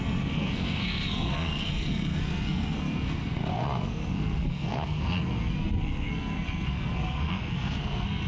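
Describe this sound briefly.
Motocross dirt bike engines revving and running as the bikes ride the dirt track and its jumps.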